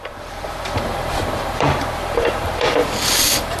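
Wooden drawer being slid and handled: a rubbing wood-on-wood slide with a few light wooden knocks, and a short scrape near the end.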